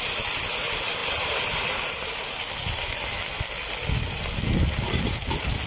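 Chopped boiled mushrooms frying in oil and butter in a cast-iron kazan: a steady sizzle that eases slightly after about two seconds. About four seconds in, a few soft low knocks come from a metal skimmer stirring them.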